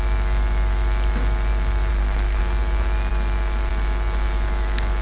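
Steady electrical mains hum with a buzzy stack of overtones and a faint high whine above it, with a few faint ticks.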